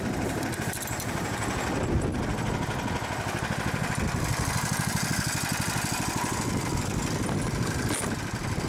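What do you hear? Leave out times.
Small single-cylinder engine of a motorized snow tow idling steadily and without a break.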